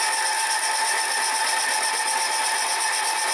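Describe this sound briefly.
Sieg SC4 bench lathe running steadily under power feed while a boring bar takes a roughing cut in a cylinder casting: an even whine with a high hiss.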